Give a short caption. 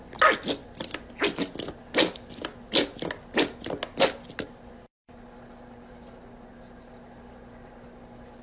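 Food being handled in a foam takeout container: clusters of sharp clicks, taps and crackles over a steady low hum, broken by several brief silent gaps.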